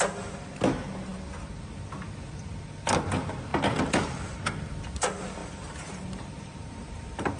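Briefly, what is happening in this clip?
Semi-automatic gummy depositing machine running: a steady low hum with irregular sharp metallic clacks as its mechanism works over the mould trays.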